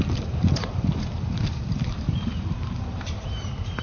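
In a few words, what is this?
horse hooves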